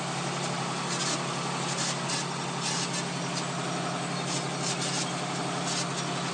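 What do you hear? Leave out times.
John Deere 4020 tractor's six-cylinder engine running steadily under load while pulling a row-crop planter, heard from the cab.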